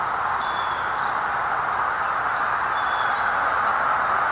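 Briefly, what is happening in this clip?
Small birds chirping: short, high, separate notes scattered irregularly throughout.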